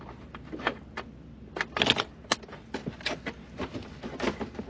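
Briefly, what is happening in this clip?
Plastic rear centre-console trim on a 2022 Ford Explorer being handled and snapped into place.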